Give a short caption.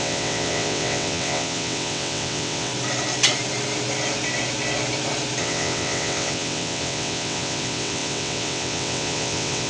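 Electric belt grinder running steadily with a constant motor hum.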